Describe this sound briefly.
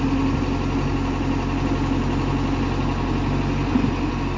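JCB 3DX backhoe loader's diesel engine running steadily.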